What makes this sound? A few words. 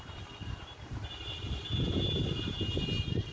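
bird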